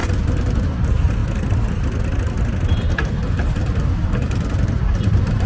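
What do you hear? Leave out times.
Steady low rumble of road traffic and wind on the microphone of a moving bicycle.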